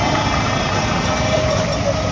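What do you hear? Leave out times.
Scania truck's diesel engine running close by, a steady low rumble.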